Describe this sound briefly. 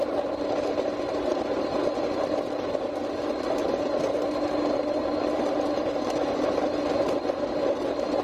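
Electric conical burr coffee grinder (Beguko) running, its motor grinding whole coffee beans with a steady hum.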